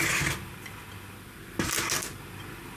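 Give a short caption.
Scattered knocks and clinks of kitchenware being handled: a china plate, a chef's knife and tomatoes set down on a wooden cutting board and counter.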